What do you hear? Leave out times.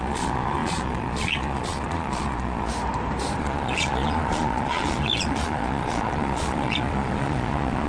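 Pet budgerigars giving a few short, scattered chirps over a steady background hum.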